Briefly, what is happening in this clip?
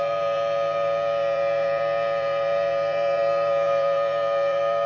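Federal Signal Thunderbolt 1003 siren sounding a steady full-alert tone, holding one pitch and one level throughout. Its broken rotator leaves the horn fixed, so the sound does not swell and fade as it would when rotating, and its blower is wonky sounding.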